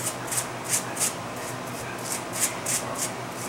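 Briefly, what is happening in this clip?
Tint brush stroking pink hair dye through a strand of hair laid over a sheet of packing material.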